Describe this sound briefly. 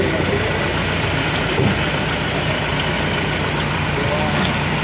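A vehicle engine idling steadily.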